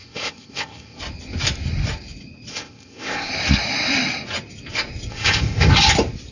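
Factory rear motor mount being worked loose by hand: scattered clicks and rubbing of metal and rubber parts, with a louder scrape about six seconds in.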